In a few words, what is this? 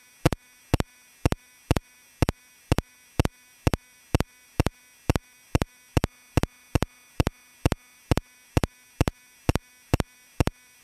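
click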